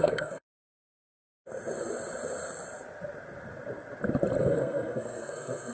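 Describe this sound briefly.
Scuba diver breathing through a regulator underwater.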